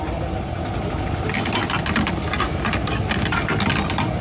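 Quick sharp metallic clicks and taps of a metal spatula against a steel frying pan, several a second, starting about one and a half seconds in and stopping shortly before the end. Under them runs a steady low rumble.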